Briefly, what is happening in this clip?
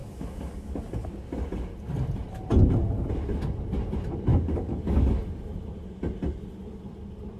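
Hankyu 8000 series electric train heard from inside the car.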